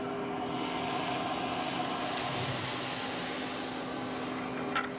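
Valenta 7 fluid-bed coffee roaster's loft-air blower running with a steady hum as green coffee beans are poured from a bucket into its hopper; the pour makes a rushing hiss that swells about two seconds in and fades before one sharp click near the end.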